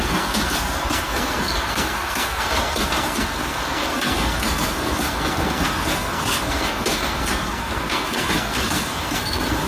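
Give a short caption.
A TEP70 diesel passenger locomotive passes.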